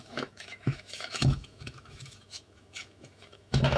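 Handling noise from a make-up tube and its cap at a wooden table: scattered light clicks and taps, a louder knock about one and a half seconds in, and a short scratchy burst near the end.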